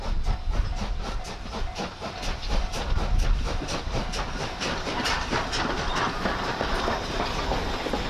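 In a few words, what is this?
steam train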